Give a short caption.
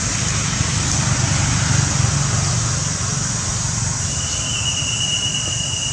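Steady outdoor background noise: a low rumble under a steady high hiss.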